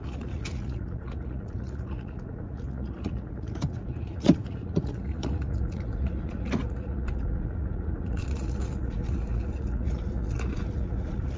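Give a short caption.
Chewing and biting a crispy fried chicken strip: scattered crunches, clicks and wet mouth sounds.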